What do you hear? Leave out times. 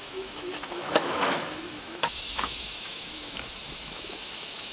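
Rural outdoor ambience.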